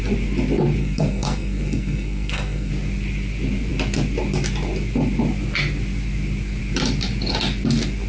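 LEGO bricks being handled and snapped together: a dozen or so small, irregular plastic clicks, over a steady low hum.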